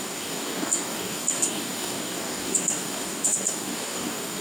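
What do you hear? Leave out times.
Steady rush of river water.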